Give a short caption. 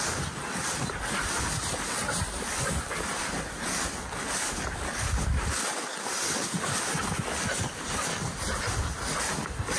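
Footsteps swishing through tall grass at a steady walk, with wind rumbling on the microphone; faint overall.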